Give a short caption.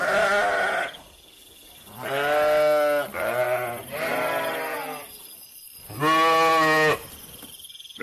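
Sheep bleating over and over: about a dozen separate, wavering calls of differing pitch, with short pauses between them.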